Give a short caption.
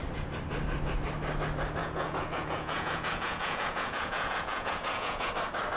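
Double-headed narrow-gauge steam train working uphill on a mountain grade: a fast, steady rhythm of exhaust beats and wheel clatter.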